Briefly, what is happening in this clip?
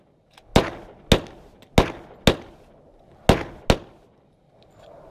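A gun fired in rapid succession.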